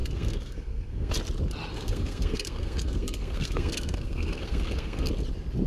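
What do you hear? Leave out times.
Mountain bike riding fast down a rough gravel trail: wind buffeting the microphone, tyres crunching over loose stones, and frequent sharp clatters and knocks from the bike over bumps.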